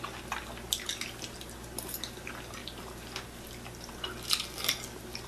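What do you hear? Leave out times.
Close-up eating sounds: scattered wet clicks and smacks of chewing, with a fork on a plate.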